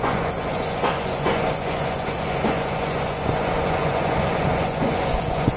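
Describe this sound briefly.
Furniture-workshop din.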